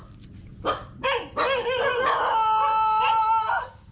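Dog barking a few times, then a long howl that wavers at first and then holds a steady note before breaking off.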